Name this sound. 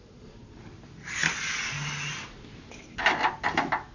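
window blinds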